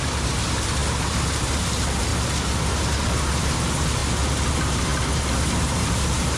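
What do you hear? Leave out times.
Combine harvester running steadily: a deep engine drone with a dense, even hiss over it.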